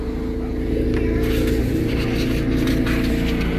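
A steady low hum made of several held tones, from a motor or machine running in the room, with a faint click about half a second in.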